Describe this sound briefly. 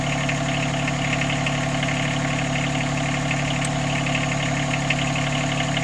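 John Deere sub-compact tractor's three-cylinder diesel engine idling steadily.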